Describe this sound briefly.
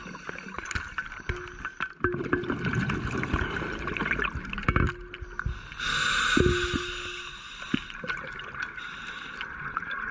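Scuba diver breathing underwater through a regulator.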